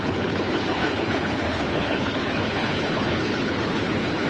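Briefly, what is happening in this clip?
Several diesel freight locomotives running past, engines rumbling and wheels clicking over the rail joints.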